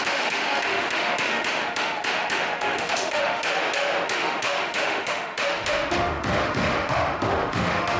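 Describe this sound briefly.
Hammer blows on the rim of a sheet-metal washing machine drum.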